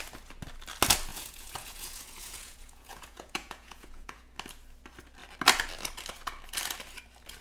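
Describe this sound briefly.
Plastic shrink-wrap being torn and crinkled off a cardboard box of trading cards, with a few sharp snaps.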